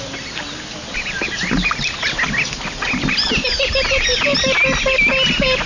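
A flock of ducklings peeping, many high, short calls overlapping. The calls start about half a second in and grow busier, with a run of lower, evenly repeated notes through the middle.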